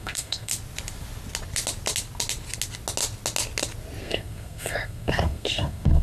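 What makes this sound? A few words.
fingernail tapping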